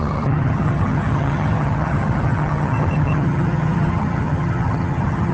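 A low steady engine-like hum over a rumbling background, setting in abruptly under half a second in and slowly growing louder.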